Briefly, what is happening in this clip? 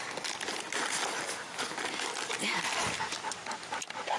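A husky panting with its head in a cardboard box, rustling paper and knocking the cardboard as it noses through paper bags of treats, with many small crinkles and clicks.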